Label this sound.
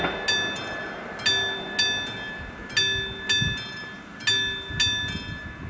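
level crossing bell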